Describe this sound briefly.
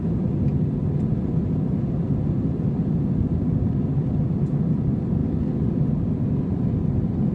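Airliner cabin noise in flight: the steady low roar of the jet engines and rushing air heard through the cabin, with a faint, thin steady whine above it.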